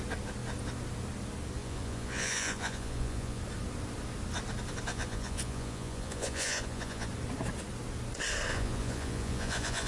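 A person breathing out heavily three times, short breathy puffs a few seconds apart, over a low steady hum of handheld phone-recording noise, with a quick run of small clicks near the end.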